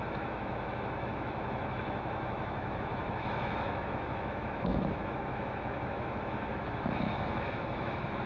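Semi-truck's diesel engine running steadily, heard from inside the cab, with a short loud thump about halfway through and two smaller ones near the end.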